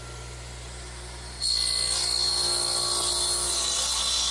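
Radial arm saw running free, then its blade cutting a bevel through a wooden cross piece: the sound jumps abruptly to a loud, high cutting noise about one and a half seconds in and holds steady.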